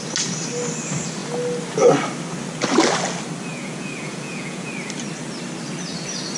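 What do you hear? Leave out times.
A hooked bowfin splashing and thrashing in shallow water at the bank as it is landed.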